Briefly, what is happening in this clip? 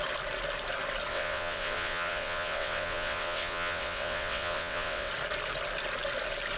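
Steady, even hiss of rain.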